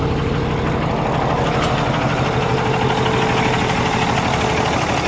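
The Kenworth W900's heavy diesel truck engine idling steadily. It runs smoothly now that a temporary ground wire from the ECM to the engine block has cured the ignition power-supply fault that kept shutting it off.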